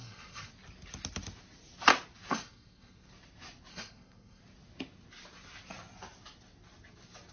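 Kitchen handling noises while a raw roast is seasoned in a pan: a scatter of sharp clicks and knocks, the loudest two about one and a half seconds in and half a second apart, with fainter ones after.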